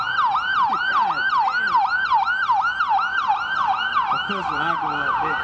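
Ambulance siren in its fast yelp, a sweeping wail repeating about four times a second without a break.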